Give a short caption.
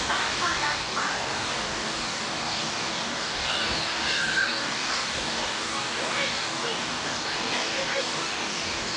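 Steady rushing wind noise on the ride-mounted camera's microphone as the slingshot capsule hangs and is lowered.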